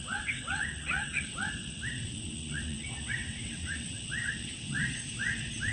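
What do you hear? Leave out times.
Evening wildlife chorus.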